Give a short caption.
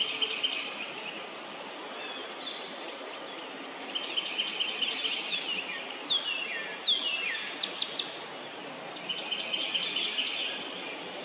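Songbirds singing.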